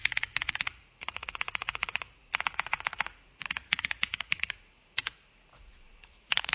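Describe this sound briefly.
Typing on a Jelly Evolv custom mechanical keyboard with lubed and filmed Gateron Oil King linear switches and PBT keycaps, built with case, PE and plate foam for a creamy sound.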